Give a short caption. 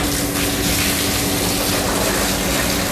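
Water gushing from a garden hose and splashing into a plastic basin and onto a wet floor, with a steady low hum underneath.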